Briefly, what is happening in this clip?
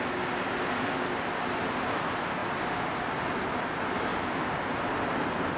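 Montreal Metro MR-73 rubber-tyred train pulling into the station alongside the platform: a steady, loud rush of running gear and motors.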